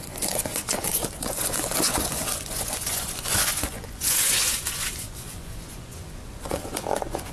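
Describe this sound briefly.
Plastic shrink wrap being slit with a box cutter and torn off a cardboard trading-card box, crinkling and crackling in many short bursts.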